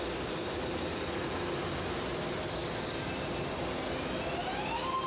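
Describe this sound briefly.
BART train pulling out of an underground station.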